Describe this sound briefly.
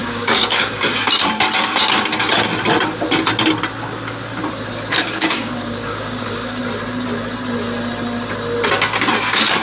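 Small excavator's engine running steadily.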